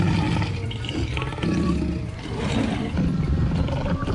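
Recorded lion roaring and growling, several roars in a row.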